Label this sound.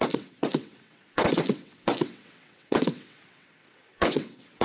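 rifle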